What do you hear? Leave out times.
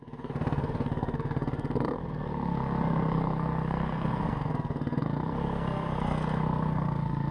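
2015 Beta RR350 enduro motorcycle's single-cylinder four-stroke engine running under way, its pitch rising and falling with the throttle.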